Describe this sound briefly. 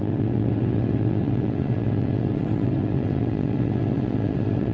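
Caterpillar motor grader's diesel engine running at a steady speed, heard from inside the cab as a constant low hum.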